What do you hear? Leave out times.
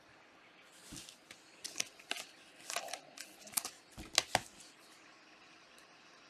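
Trading cards and card packs being handled on a table: irregular sharp clicks, snaps and short rustles as packs are torn open and cards are slid and set down.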